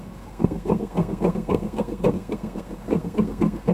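Scissors snipping through woven dress fabric, a quick run of short snips several a second, starting about half a second in.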